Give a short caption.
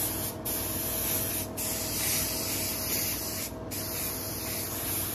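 A steady low mechanical hum.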